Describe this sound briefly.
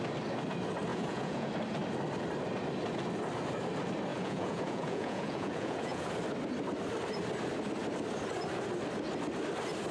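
Cars of a mixed freight train rolling past close by: a steady, loud noise of steel wheels running on the rails, with a few brief, faint high squeaks.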